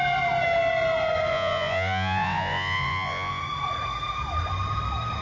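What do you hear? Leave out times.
Ambulance emergency sirens on a call.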